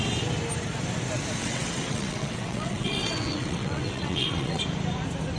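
City street traffic noise, steady throughout, with voices of people nearby mixed in.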